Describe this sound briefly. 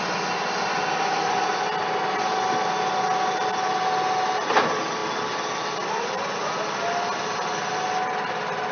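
John Deere 6155R tractor running while it is manoeuvred to hitch a trailer, a mechanical whine that rises and falls in pitch several times.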